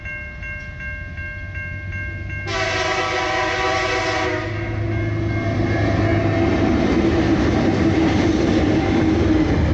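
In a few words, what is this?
train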